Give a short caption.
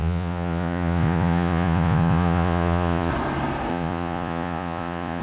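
A passing motor vehicle.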